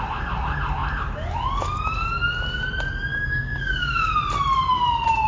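Emergency vehicle siren: a fast warble for about a second, then a wail that rises for about two seconds and slowly falls away.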